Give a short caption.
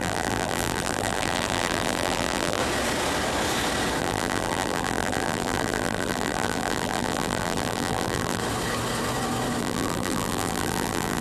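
GE U20 (GEU-20) diesel-electric locomotive running steadily as it pulls its passenger coaches slowly past, the coaches' wheels rolling on the rails.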